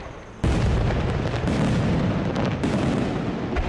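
Aerial fireworks bursting: a dense barrage of booms and crackling begins suddenly about half a second in and keeps going, with sharp cracks standing out within it.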